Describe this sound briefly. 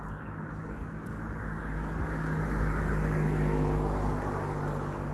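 A car passing by on the street.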